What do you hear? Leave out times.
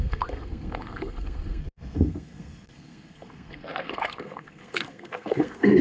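Kayak paddle strokes.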